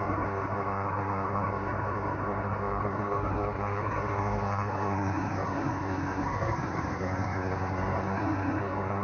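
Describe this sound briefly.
Tractor-powered wheat thresher running steadily: the tractor engine's even drone and the threshing machine turning at constant speed.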